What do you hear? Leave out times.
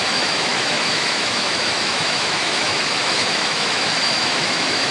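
Steady rushing noise of running water.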